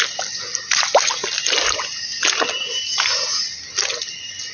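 Footsteps squelching through wet swamp mud and weeds: irregular soft wet squishes and clicks.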